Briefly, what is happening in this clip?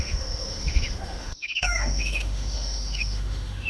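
Chicken wings flapping in short bursts as a rooster flies down, over repeated high trills and short chirps from small birds or insects.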